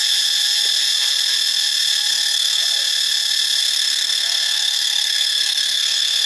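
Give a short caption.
A cicada calling: a continuous high-pitched buzzing drone that holds steady.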